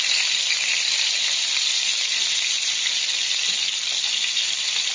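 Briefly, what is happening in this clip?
Chicken kabab patties shallow-frying in hot oil in a pan: a steady sizzle.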